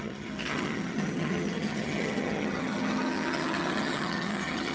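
Street traffic: a motor vehicle's engine running close by, its note slowly rising in pitch, after a sharp knock about half a second in.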